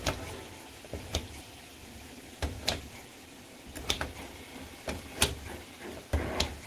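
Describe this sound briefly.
Kitchen scissors snipping whole tomatoes in a plastic storage container.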